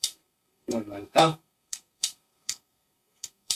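Spring-assisted pliers of a NORMA folding multitool being squeezed and released by hand, giving a series of short, sharp metal clicks, about six in all.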